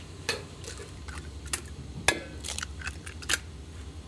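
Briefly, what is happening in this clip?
Dishes and metal utensils clinking and knocking as they are handled in a kitchen.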